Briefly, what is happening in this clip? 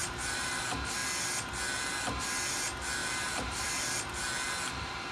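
Dreamjet UV flatbed inkjet printer printing.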